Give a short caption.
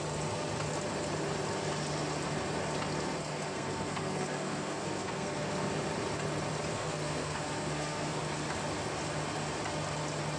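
Bevel gear generating machine running steadily as it cuts the teeth of a large straight bevel gear: a continuous metallic clatter from the tool slides over a steady machine hum.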